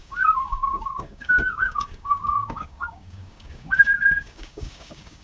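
A man whistling a tune: clear single-pitched notes held and stepping between a few pitches, in several short phrases with pauses between them. A few short clicks come between the notes.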